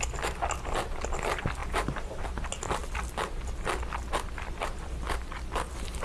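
Close-up chewing of crunchy kimchi: repeated moist crunches and crackles from the mouth, with a spoon scraping now and then in a bowl.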